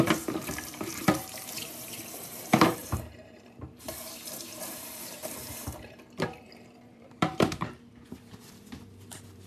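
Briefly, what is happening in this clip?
Kitchen tap running into a plastic bowl in a stainless steel sink while raw pork belly is rinsed and rubbed by hand, with scattered knocks and splashes.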